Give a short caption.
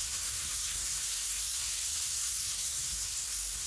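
Gravity-feed paint spray gun hissing steadily as it sprays paint, over a steady low rumble.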